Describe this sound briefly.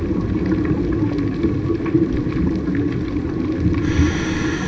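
Scuba diver's regulator exhaling through the camera housing.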